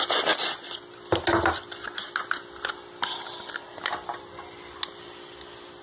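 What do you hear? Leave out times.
Kitchen handling sounds: scattered clicks, knocks and scrapes of utensils and dishes.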